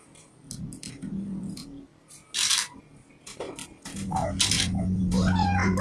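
Clicks, taps and short scrapes of a mixer's case and parts being handled and fitted together during reassembly. From about four seconds in a steady low hum joins, with a wavering higher-pitched sound near the end.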